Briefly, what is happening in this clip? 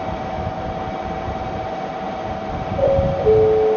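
JR Kyushu 883 series electric train pulling into a station platform.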